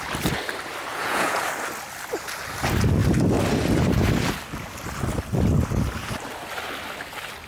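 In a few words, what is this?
waves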